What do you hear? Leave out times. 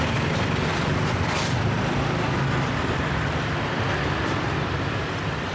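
Steady road traffic running past, a continuous rumble of engines and tyres.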